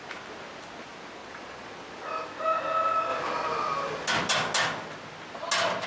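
A rooster crowing about two seconds in, then a sheet-metal gate banged three times in quick succession, with two more bangs near the end.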